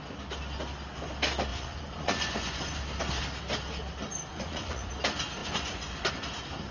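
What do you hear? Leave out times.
Passenger train coach rolling slowly over the rails, heard from its open window: a steady rumble with irregular sharp clacks as the wheels run over rail joints and points.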